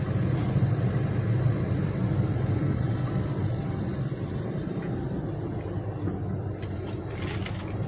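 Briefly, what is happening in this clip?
Shantui SE135 hydraulic excavator's diesel engine running steadily under load as it swings and loads earth into a dump truck.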